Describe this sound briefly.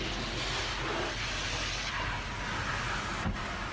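High-pressure spray from a touchless car wash gantry hitting the car body and windows, heard from inside the car.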